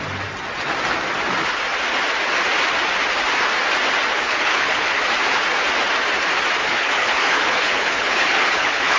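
Audience applauding steadily after a ballet variation, swelling a little near the end.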